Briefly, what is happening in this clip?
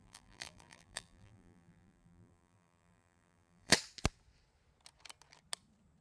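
Two shots from a Kral Puncher Breaker .22 PCP air rifle.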